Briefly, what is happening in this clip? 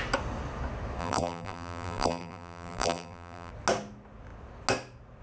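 Hammer striking a brass punch to drive a keyed shaft out of a part held in a vise.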